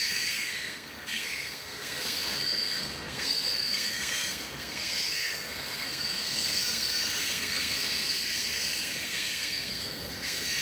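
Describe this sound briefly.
Freight cars of a long mixed manifest train rolling past close by.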